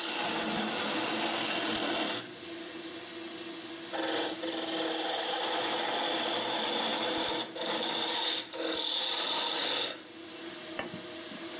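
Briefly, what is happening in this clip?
Elm blank spinning on a wood lathe while a narrow turning tool cuts into it.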